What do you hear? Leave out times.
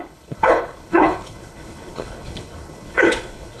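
A puppy barking in play as it wrestles with a cat: about five short, sharp barks, the first the loudest.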